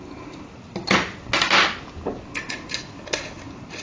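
Small metallic clicks and scrapes of SMA coax connectors being unscrewed and the cables handled. The loudest bursts come a little over a second in and just past halfway, with a few sharp clicks after.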